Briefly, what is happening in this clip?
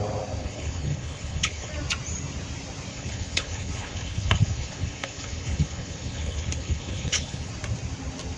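Eating sounds: scattered sharp clicks of chopsticks against a ceramic bowl and chewing of grilled field rat.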